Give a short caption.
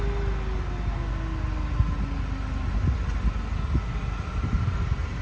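A steady mechanical hum holding one pitch.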